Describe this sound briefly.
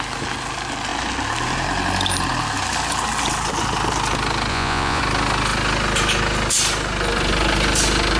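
Motorhome engine idling, growing louder as it comes closer.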